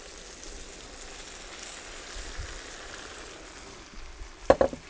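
Carrot strips sizzling as they are tipped into hot oil with browned beef and onions in a kazan over a wood fire: a steady hiss of frying. A brief sharper sound near the end.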